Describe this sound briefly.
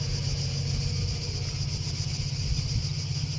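Cicadas chirring in one steady high buzz, over a low steady drone.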